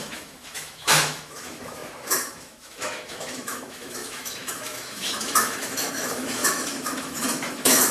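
Wheeled trolley rattling and clattering as it is pushed across a hard floor, with several sharp knocks.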